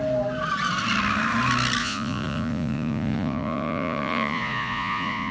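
A car drifting: its engine revs hard while the tyres squeal in a long skid. The squeal is loudest and roughest about one to two seconds in, then carries on as a steadier squeal that fades near the end.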